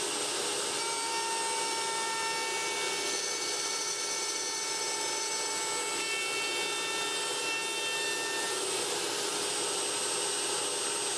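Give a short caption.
Router in a router table running steadily, a constant whine over a rushing noise.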